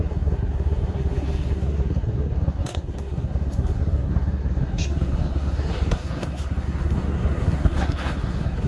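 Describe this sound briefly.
Motorcycle engine running steadily while riding, with a fast even pulsing, and a couple of sharp clicks along the way.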